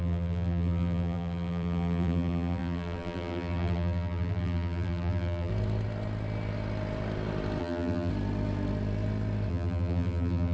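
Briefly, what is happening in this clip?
Ventrac 4500Z compact tractor's engine running steadily as the machine is driven, with the KC220 stump grinder attachment mounted on the front.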